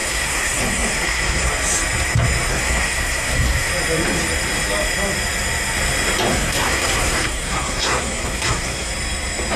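Steady hiss of pressurized gas flowing through an argon regulator and fill line during a Halotron I transfer, with a few light clicks in the second half.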